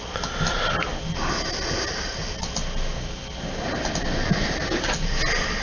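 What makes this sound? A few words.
keyboard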